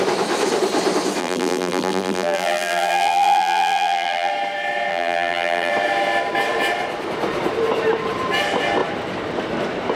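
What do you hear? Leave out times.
A narrow-gauge steam locomotive and its train running past, with steady rhythmic beats growing louder as it approaches.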